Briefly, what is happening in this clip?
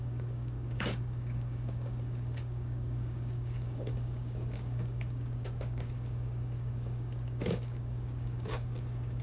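Packing tape being peeled and torn off a large cardboard box, with cardboard flaps handled. A handful of sharp rips and knocks stand out, one of them a dull thump, over a steady low hum.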